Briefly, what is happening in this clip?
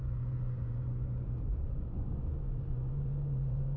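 Motor vehicle engine running steadily under way.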